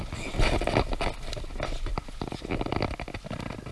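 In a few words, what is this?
alligator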